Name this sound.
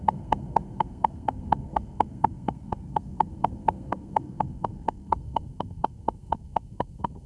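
aircraft engine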